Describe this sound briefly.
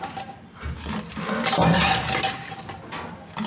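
Metal slotted spoon clinking against a steel pot as fried fritters are slid off it into sugar syrup. A few light clinks and soft knocks.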